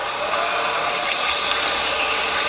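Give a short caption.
Racing go-kart running at speed through the corners of an indoor track, its engine drone steady with rattling from the kart.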